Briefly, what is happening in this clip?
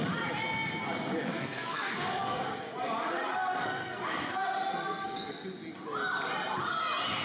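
Basketball being dribbled on a hardwood gym floor amid shouting children's and adults' voices, echoing in a large hall.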